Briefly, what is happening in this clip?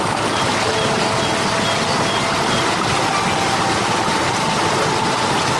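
Water of a shallow rocky stream rushing and splashing steadily over stones.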